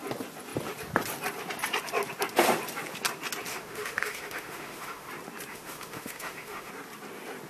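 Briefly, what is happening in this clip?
German Shepherd dog panting, with scattered sharp clicks and taps.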